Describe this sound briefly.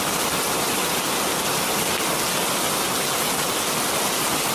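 Heavy rain falling steadily, a dense, even hiss that does not let up.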